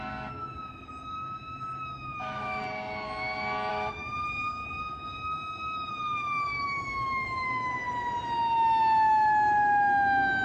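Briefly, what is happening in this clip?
Fire ladder truck responding with its siren wailing: a slow rising and falling tone that sweeps down gradually.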